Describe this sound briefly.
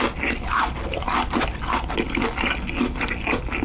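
Close-miked biting and chewing of crispy batter-fried king prawns: the coating crunches and crackles as it is chewed.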